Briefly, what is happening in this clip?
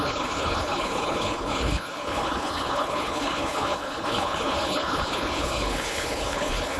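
Large handheld gas torch burning on full, a loud steady rushing roar of the flame as it heats scrap silver in a crucible to melting for casting.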